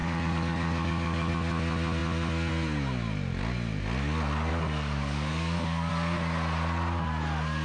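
Motorcycle engine held at high revs during a burnout stunt, the rear tyre spinning the bike round in circles on dirt. About halfway through the revs drop away and climb back, then hold steady again.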